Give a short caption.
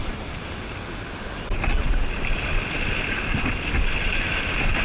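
Rushing white-water river rapids around an inflatable raft, heard through a raft-mounted action camera with wind on its microphone.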